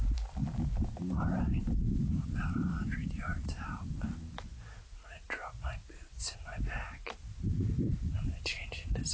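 A man whispering close to the microphone over a loud, uneven low rumble from wind on the microphone.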